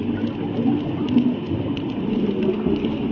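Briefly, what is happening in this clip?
Underwater ambience: a continuous, uneven low rumble with scattered faint clicks.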